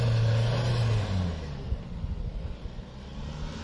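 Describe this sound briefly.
Four-wheel-drive engines revving under load while driving through soft desert sand.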